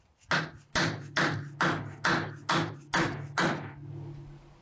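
Dead blow hammer striking a wooden block held against a seized shaft in a jointer's cast-iron infeed table. It lands eight quick blows, about two a second, and a low ring hangs on after the last one. The hammering is driving out a rusted shaft that keeps the infeed table from moving.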